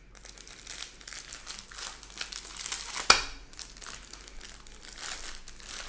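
Plastic bags of diamond-painting drills crinkling as they are worked open, starting after about a second. There is a sharp click about three seconds in, and the crinkling grows louder over the last couple of seconds.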